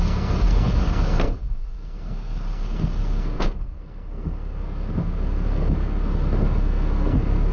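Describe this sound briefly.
Heavy rain drumming on a car's roof and windshield, heard from inside the cabin with the windshield wipers running.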